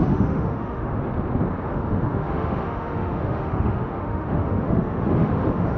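Steady wind noise rumbling on the microphone of a moving recumbent bike, mixed with road and traffic noise.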